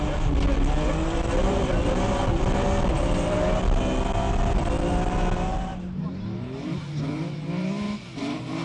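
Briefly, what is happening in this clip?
BMW 1M Coupé rally car driven hard on a gravel stage, its engine revving up and dropping back again and again through gear changes.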